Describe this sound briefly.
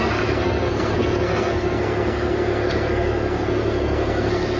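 Excavator engine running steadily under a demolition load, with a constant hum.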